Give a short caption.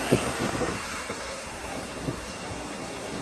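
Ocean surf breaking and washing in over shallow water, with wind buffeting the microphone now and then.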